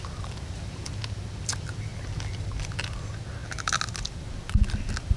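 Crunching and chewing of skewered roasted scorpions being bitten off, with scattered crisp cracks and a quick cluster of crunches about three and a half seconds in. A loud dull thump comes about a second later.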